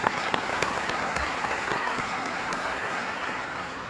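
Audience applauding, many hands clapping in a steady patter that fades off toward the end.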